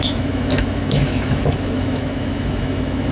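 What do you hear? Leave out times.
Scissors snipping the flattened end of a plastic drinking straw into a point: a few faint, sharp snips and clicks.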